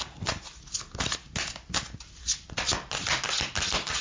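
A deck of cards being shuffled overhand by hand. Single sharp card slaps come about every half second at first, then a quick run of slaps from near three seconds in.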